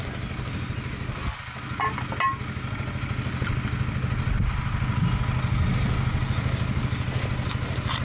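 Milk simmering in a clay pot while a ladle stirs and pours it, over a steady low mechanical hum. Two short clinks come about two seconds in.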